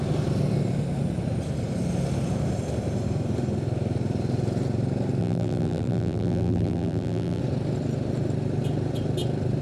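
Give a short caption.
Engine of the vehicle carrying the recorder running steadily while travelling along a road, with road noise throughout.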